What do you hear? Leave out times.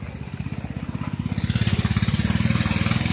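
Rain falling, with a steady low pulsing hum underneath.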